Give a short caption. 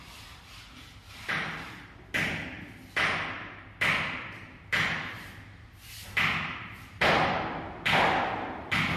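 Steel trowel working cement mortar on a concrete surface.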